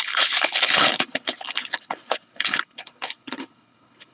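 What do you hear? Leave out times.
A foil trading-card pack being torn open and crinkled by hand.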